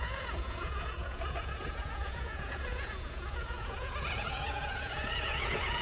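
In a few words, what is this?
RC car motor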